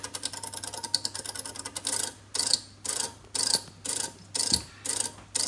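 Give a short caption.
Electromechanical seven-segment display board from an old petrol pump, its segments clicking over as it runs through its display patterns.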